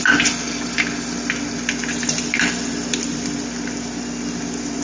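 Dried fish frying in hot oil in a small saucepan: a faint, steady sizzle with scattered small crackles, and a sharp click near the start and another about halfway through.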